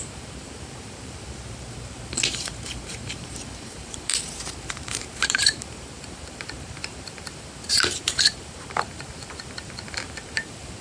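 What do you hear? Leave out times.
Scattered sharp plastic clicks and light taps in short clusters as small makeup tubes, caps and an applicator are handled over the slime tray.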